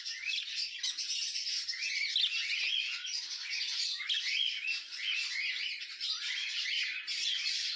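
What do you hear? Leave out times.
Budgerigars chattering: a dense, continuous run of warbles, chirps and squawks.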